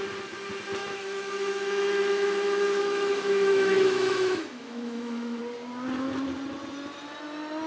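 Aston Martin Vulcan AMR Pro's naturally aspirated 7.0-litre V12 at high revs, a steady high engine note that is loudest as the car passes. After an abrupt cut a little past halfway, the engine note starts lower and climbs steadily as the car accelerates away.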